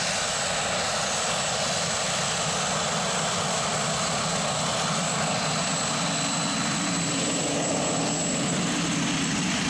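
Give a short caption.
Pilatus single-engine PT6A turboprops taxiing: first a PC-12, a steady turbine whine over propeller drone.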